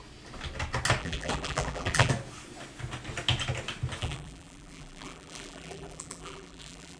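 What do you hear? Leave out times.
Typing on a computer keyboard.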